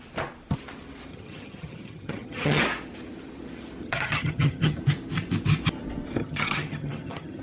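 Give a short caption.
Kitchen prep sounds: a knife cutting sweet potato on a plastic cutting board, with clinks and knocks of dishes and utensils.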